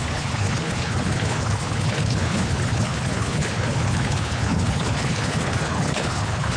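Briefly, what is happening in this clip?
Steady rain falling, a continuous hiss dotted with the sharp ticks of single drops, over a steady low rumble.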